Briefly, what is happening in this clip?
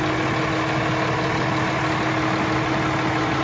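Isuzu 6HF1 inline-six diesel truck engine idling steadily, freshly run up after an oil and filter change.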